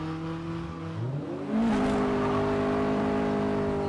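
Car engine revving hard: its pitch climbs a little before halfway, then it is held loud and steady at high revs, as a car peels out in a cloud of tyre smoke.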